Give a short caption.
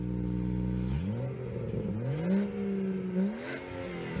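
BMW M240i's 3.0-litre twin-turbo inline-six revved while parked.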